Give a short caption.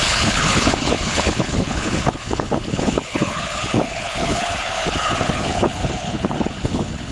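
Lada Niva's four-cylinder petrol engine revving hard and repeatedly under load as the stuck 4x4 strains to pull itself through deep marsh mud.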